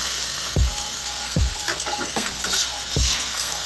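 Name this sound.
griddle frying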